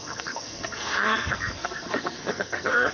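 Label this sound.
poultry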